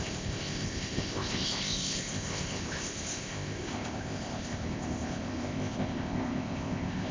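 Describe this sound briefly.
Freight cars rolling past on a curve: a steady rumble and clatter of steel wheels on rail, with wheel flanges squealing against the curved rail. The train changes from tank cars to empty flatcars.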